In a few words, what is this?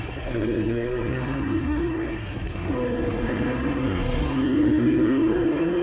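motorcycle engine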